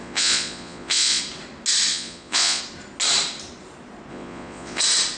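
A crawling baby's hands slapping a hard tile floor: five slaps at an even pace, a pause, then one more near the end, each ringing briefly in the tiled room.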